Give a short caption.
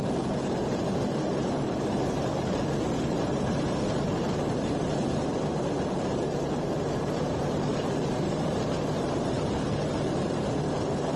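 Suzuki 125cc two-stroke engine running steadily as the homemade rail cart rolls along the rails at speed.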